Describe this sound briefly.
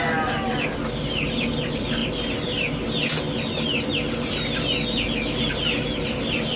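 A dense, continuous chorus of baby poultry chicks peeping in brooders.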